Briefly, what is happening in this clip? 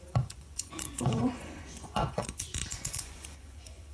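Plastic LEGO parts clicking and snapping as the model's joints are pulled and folded by hand.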